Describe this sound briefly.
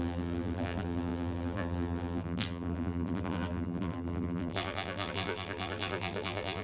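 Eggs being whisked fast in a stainless-steel bowl.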